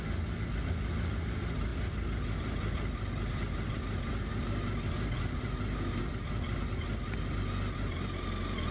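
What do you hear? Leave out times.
A car engine running steadily at a constant speed.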